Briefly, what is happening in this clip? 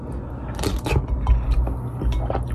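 Close-up chewing of a mouthful of curry rice: irregular wet mouth clicks and smacks, with a few louder ones.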